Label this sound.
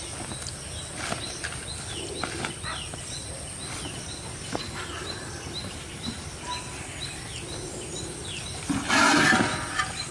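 bird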